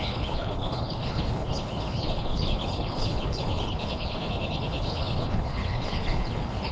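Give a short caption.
Wild birds calling, many overlapping chirps and trills, over a steady low rumble.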